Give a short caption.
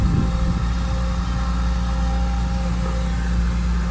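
Tracked excavator's diesel engine running steadily, its note rising and falling with the load as it digs and swings. A few sharp clanks and knocks come from the bucket and the soil being dumped into the dump truck's bed.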